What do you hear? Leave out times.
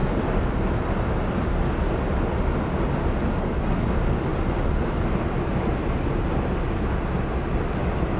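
Steady engine and road noise of a car being driven, heard from inside the cabin, with a faint high whine through the first two-thirds.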